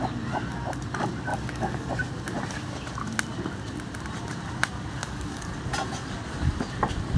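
Charcoal embers crackling, with scattered sharp pops at irregular times and one louder pop about five seconds in.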